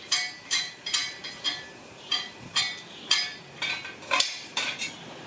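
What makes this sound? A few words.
jack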